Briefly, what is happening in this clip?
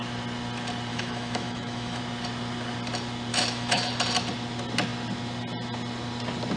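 Scattered light clicks and taps of a screwdriver and metal handle parts being handled while a clamp on a snowblower's lower handle bar is tightened.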